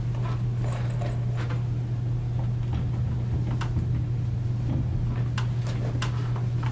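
Scattered light clicks and scrapes of a metal drapery scroll bracket being handled and fastened against a wall, with a few sharper ticks in the second half, over a steady low hum.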